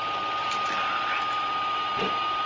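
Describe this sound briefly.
Screw (cone) log splitter driven by a 7.5 kW low-speed electric motor, running with a steady whine.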